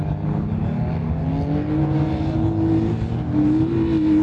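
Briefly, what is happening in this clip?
Off-road 4x4's engine revving hard under load in soft sand, its pitch sinking and climbing again and again with the throttle.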